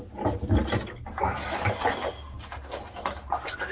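Handling noise: small clicks and rustles as razor gear and a small box of razor blades are picked up off the counter.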